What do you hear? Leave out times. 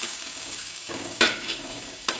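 Pork, egg and dried shrimp stir-frying in hot oil in a wok: a steady sizzle while a metal spatula stirs and scrapes against the pan.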